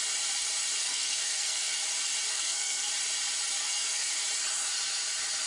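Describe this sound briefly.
Compressed-air venturi vacuum tool on a truck's coolant reservoir, hissing steadily as it pulls a vacuum on the cooling system to check for leaks before vacuum filling with coolant.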